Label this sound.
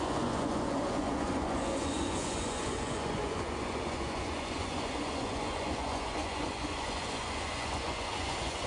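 freight train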